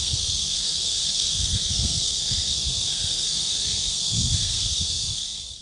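Steady, high-pitched insect chorus, typical of summer cicadas in a forest, over an uneven low rumble. It fades out just before the end.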